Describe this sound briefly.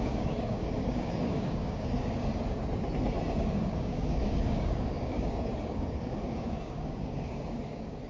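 Union Pacific passenger cars rolling past close by: a steady rumble of steel wheels on the rails.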